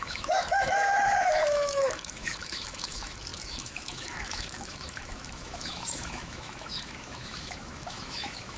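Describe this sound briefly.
Shallow stream trickling over stones and leaves.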